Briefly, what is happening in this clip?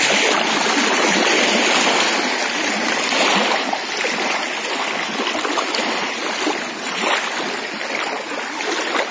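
Shallow river water rushing steadily.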